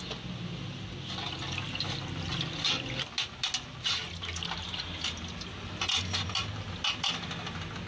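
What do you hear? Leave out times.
Hands sloshing and splashing in a metal basin of liquid while washing common rail injector parts, with several short sharp splashes and clicks. A steady low hum runs underneath.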